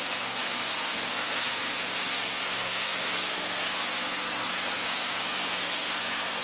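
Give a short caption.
Speedboat engine running steadily under way, under the loud, even rush of its churning wake.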